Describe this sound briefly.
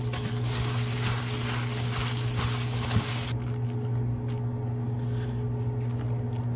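Kitchen clatter of dishes and cutlery clinking.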